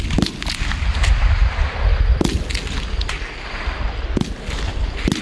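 Rifle shots on a live-fire range: about seven sharp cracks at irregular intervals, several in quick succession about five seconds in, over a steady low rumble.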